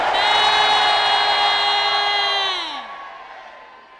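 One long, loud held shout, a single sustained 'aaah', over the congregation shouting together; the held note drops in pitch and dies away about three seconds in, leaving a fading crowd murmur.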